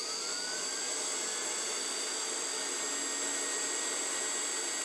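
Belt-driven tool post grinder on a lathe switched on for a test run: its electric motor spins up with a rising whine over about the first second, then runs steadily with a high whine and a whir.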